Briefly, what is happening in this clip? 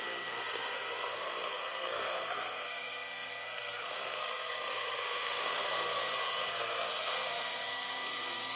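Align T-Rex 600 radio-controlled helicopter running: a steady high whine from its motor and drivetrain with the whir of the spinning main rotor.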